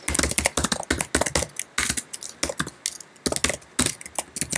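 Typing on a computer keyboard: a run of quick, uneven keystrokes, thinning briefly about halfway through.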